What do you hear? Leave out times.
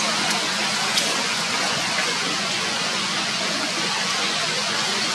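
Steady, even background hiss.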